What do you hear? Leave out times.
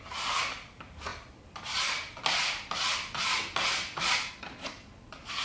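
Putty knife scraping epoxy paste along a crack in a plastered wall: a series of short scraping strokes, several in quick succession, as the excess is taken off and the filler smoothed.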